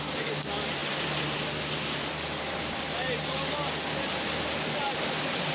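Three Mercury outboard engines running at high trolling speed with a steady drone, under the rush of wind and churning wake water.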